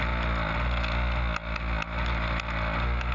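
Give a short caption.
Small two-stroke petrol engine of a 1/5-scale HPI Baja 5B RC buggy running close to the onboard camera, its pitch mostly steady, with a few short knocks and clicks as the car is handled.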